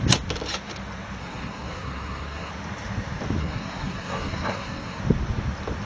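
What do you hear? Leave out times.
A few light knocks and taps of hands on a scooter's plastic rear bodywork.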